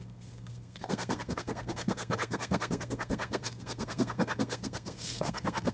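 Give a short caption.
A Deluxe 7's Playbook scratch-off lottery ticket being scratched in quick strokes, in several bouts with short pauses between. A steady low hum sits underneath.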